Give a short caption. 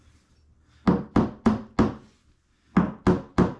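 Hammer striking the edge of a Kallax shelf board to drive it onto wooden dowel pegs. There is a quick run of about five blows, a short pause.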